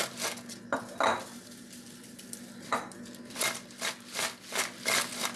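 Crisp fried pork crackling pieces tossed in a glass bowl, clattering against the glass in a series of short knocks and clicks, the sharpest a little over a second in and again at about three seconds.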